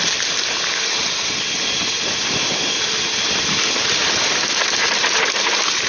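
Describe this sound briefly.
Mountain bike riding on a dirt singletrack: a steady hiss of tyres and wind noise, broken by a few sharp rattles from the bike over bumps.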